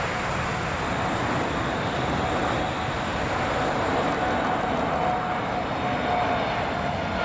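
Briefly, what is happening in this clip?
Boeing 747-8F freighter on final approach, passing low overhead with its four GEnx jet engines running at a loud, steady level. The engines' whine holds level.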